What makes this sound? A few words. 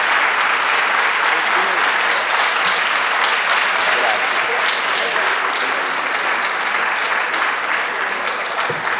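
applause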